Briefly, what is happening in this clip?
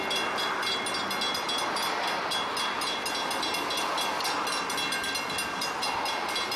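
A railway train running.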